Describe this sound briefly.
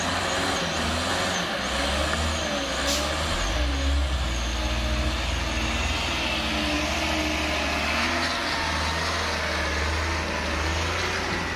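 Loaded diesel truck engine labouring up a muddy slope, its low rumble growing louder as the truck approaches and passes close by, with the engine note rising and falling.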